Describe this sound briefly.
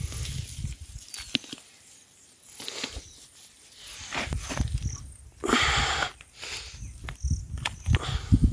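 Irregular thuds and scuffs as rocks are packed into the soil around the root of a young cashew tree to hold it upright.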